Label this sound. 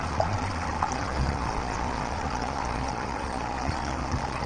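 stream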